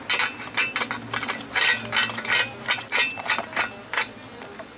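Metal tool on the bolts of a two-stroke engine's reed-valve intake manifold: a quick, irregular run of sharp metallic clicks and clinks as the bolts are undone, stopping about four seconds in.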